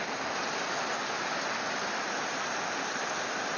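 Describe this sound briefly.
Heavy rain falling steadily on foliage and ground, a dense, even hiss.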